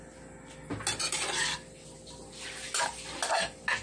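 A metal spatula scraping and clinking against a metal pan as food is stirred and scooped. There is a short scrape about a second in, then a few sharp clinks in quick succession near the end.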